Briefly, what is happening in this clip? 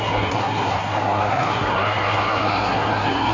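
A motor vehicle passing on the road below.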